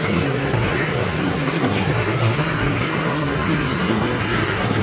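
Steady outdoor background noise: a low rumble with a few faint, short, high chirps over it.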